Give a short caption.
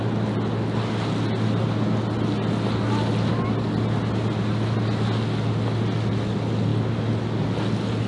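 A boat motor running with a steady low hum, over the rush of water and wind on the microphone.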